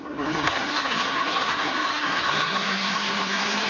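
Countertop blender switched on with a click and running steadily, puréeing vegetable soup in a glass jug; the motor's low hum shifts pitch about two and a half seconds in.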